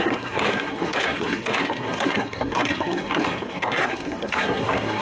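A stick breaking and stirring thin ice on a frozen bathtub water trough: repeated sharp cracks and knocks of ice, about two a second, with water sloshing.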